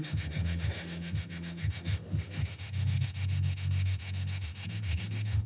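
Hand nail file rubbing in quick back-and-forth strokes, several a second, across the edge of a glitter acrylic nail to shape it. The strokes pause briefly near the end.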